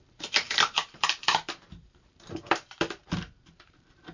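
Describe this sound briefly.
Quick knocks and taps on wood as the top shelf of a wooden boat icebox is worked loose with a hand tool. The strikes come in clusters of several at a time with short pauses between them.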